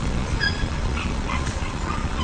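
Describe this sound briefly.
Steady low hum of an idling vehicle engine.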